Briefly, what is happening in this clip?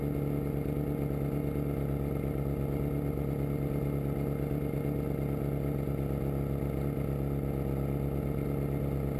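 Superbike engines idling steadily on the starting line.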